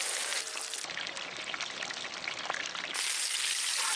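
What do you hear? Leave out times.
Whole fish coated in crushed potato chips deep-frying in hot oil in a wok.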